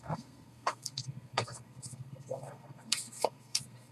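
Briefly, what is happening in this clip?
Football trading cards handled by hand: irregular soft clicks and flicks of card stock against card stock as the cards are fanned out and sorted.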